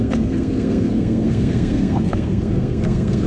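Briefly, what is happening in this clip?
Water lapping lightly against a small boat's hull over a steady low hum, with scattered small ticks.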